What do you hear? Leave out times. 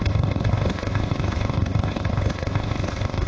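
A steady engine hum like an idling motor, holding one even pitch with no revving or change.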